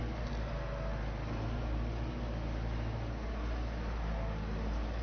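Ursus 914 tractor's diesel engine running steadily under heavy load, heard from inside the cab while it pulls a disc harrow through heavy fallow ground.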